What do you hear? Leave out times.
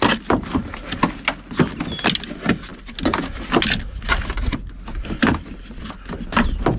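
Plastic windscreen cowl panel being handled and pressed into its clips by hand: a run of irregular plastic clicks and knocks.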